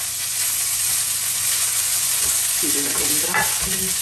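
Sliced onions and apple rings sizzling in hot fat in a frying pan while being stirred and turned, with a brief clink of the utensil against the pan about three seconds in.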